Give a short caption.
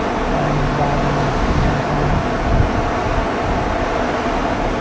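Steady mechanical hum with a low rumble, unchanging in level.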